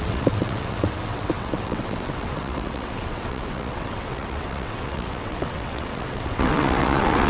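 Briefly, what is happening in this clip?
Outdoor city street ambience.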